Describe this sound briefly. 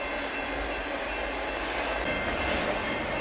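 Union Pacific double-stack container train's cars rolling past.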